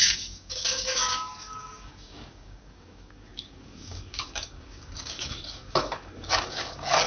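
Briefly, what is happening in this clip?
Crisp fried wheat-flour papad crunching and crackling as it is crushed by hand, with pieces dropping onto a steel plate.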